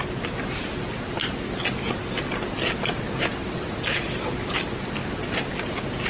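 Close-miked chewing of soft, flaky cream cheese danish, with small scattered crackles and wet clicks of the mouth and sticky pastry. A single sharp click about a second in is the loudest sound.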